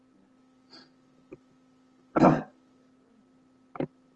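A person clears their throat once, loudly and briefly, about halfway through, with a fainter short sound about a second in and a sharp short sound near the end, over a faint steady electrical hum.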